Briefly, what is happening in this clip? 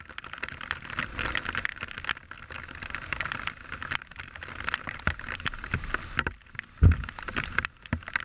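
Dirt bike being ridden over a muddy trail, heard from a camera on the bike: a dense, crackly rush of engine and wind noise.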